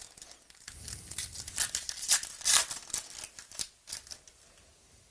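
Plastic trading-card pack wrapper torn open by hand and crinkling in a series of crisp crackles, loudest about two and a half seconds in.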